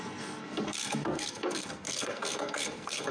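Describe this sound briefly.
Socket ratchet clicking in quick, irregular runs as a loosened front brake caliper carrier bolt is wound out.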